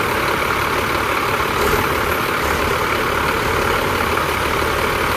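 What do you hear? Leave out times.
Diesel engines of two old Caterpillar wheel loaders running steadily while they hold and lower a load.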